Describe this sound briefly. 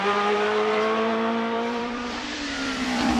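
The March 782 Formula 2 car's BMW M12/7 2.0-litre four-cylinder racing engine at high revs.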